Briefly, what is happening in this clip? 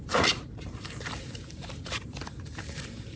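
Thick wood glue slime being kneaded, folded and pressed by hand: soft squishing and crackling as it stretches and folds, broken by several sharp pops.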